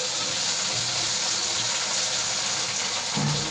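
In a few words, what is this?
frying food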